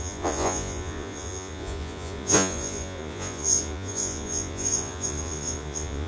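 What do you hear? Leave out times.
A few light knocks and taps as a cat paws at a feather wand toy beside a cardboard box.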